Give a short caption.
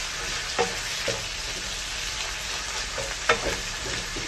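Lardons and sliced onions sizzling in a non-stick frying pan, with a wooden spatula scraping and knocking against the pan at irregular moments as they are stirred.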